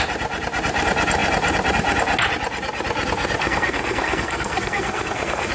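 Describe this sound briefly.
Small two-cylinder compound vertical steam engine running steadily at about 200 rpm under steam from its boiler, driving an alternator by V-belt, with a continuous hiss of steam.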